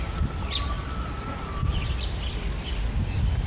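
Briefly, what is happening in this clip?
Outdoor ambience.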